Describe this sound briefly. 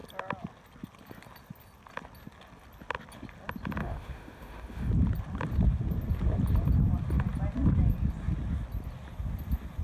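Footsteps of people and dogs on a packed-dirt path, a scatter of light scuffs and clicks.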